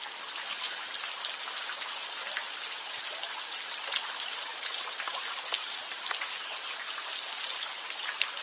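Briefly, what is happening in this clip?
Steady rain falling on standing water and wet grass, with many separate drop hits through it.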